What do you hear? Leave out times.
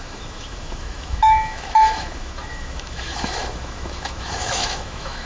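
Hand-milking a cow into a small plastic cup.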